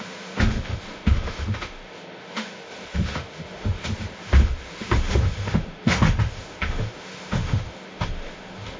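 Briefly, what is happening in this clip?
Handling noise.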